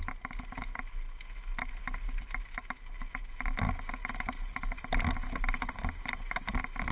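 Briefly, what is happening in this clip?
Rattling of a GoPro HD camera's loose mount on a mountain bike running downhill over gravel, with tyre noise on the gravel.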